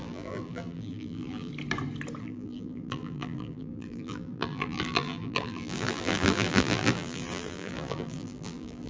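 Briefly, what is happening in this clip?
A metal spoon and bowl clinking and knocking on a granite countertop while breakfast is made.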